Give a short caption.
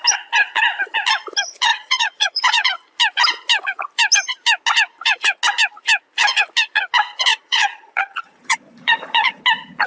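Eurasian coots calling.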